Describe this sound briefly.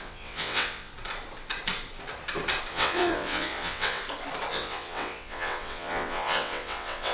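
An Allen key working the bolt in a roof crossbar's foot mount.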